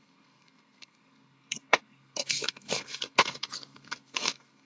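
A taped parcel's wrapping being torn open: two sharp clicks a little after one and a half seconds in, then a run of short ripping and crinkling sounds for about two seconds.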